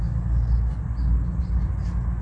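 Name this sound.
animal calls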